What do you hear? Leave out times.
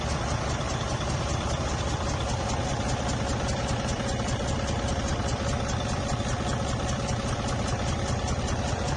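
Detroit Diesel DD15 inline-six diesel engine idling with a rapid, even clatter from the valvetrain. The noise is the sign of a damaged intake valve in the cylinder head, which leaves play that valve adjustment does not take out.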